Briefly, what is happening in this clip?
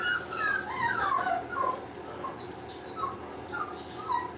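Bulldog puppy whimpering in short, wavering high whines, in two bouts.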